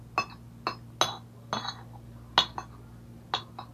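Metal cutlery clinking against a plate: about nine light, sharp clinks with a brief ring, at irregular intervals.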